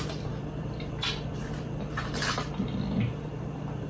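Close-up wet eating sounds of a person biting and chewing sauce-coated corn on the cob: soft wet smacks and clicks of the mouth, the sharpest just over a second in, with a short cluster of them about halfway through.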